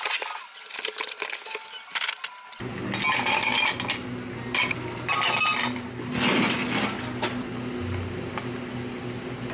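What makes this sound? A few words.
ice clinking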